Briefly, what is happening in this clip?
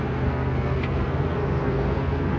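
Steady low rumble of a moving car heard from inside its cabin, with a faint even hum running through it.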